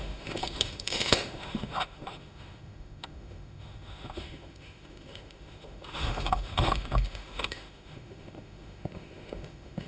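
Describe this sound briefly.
Footsteps crunching and scuffing on concrete rubble and gravel in short bursts as someone moves.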